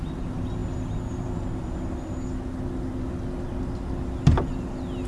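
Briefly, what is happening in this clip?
A steady low drone.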